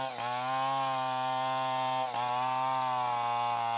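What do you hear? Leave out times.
Stihl two-stroke chainsaw running at high revs as it cuts through logs.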